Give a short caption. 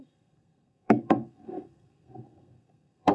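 A few sharp claps and slaps of hands striking together during signing.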